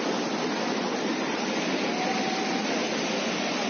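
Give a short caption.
Muddy floodwater rushing over a bridge deck and churning around people's legs, a steady loud rush that does not let up.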